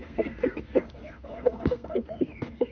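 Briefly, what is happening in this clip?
Domestic chickens clucking while they feed, in quick runs of short, repeated clucks, with a few higher, longer calls mixed in.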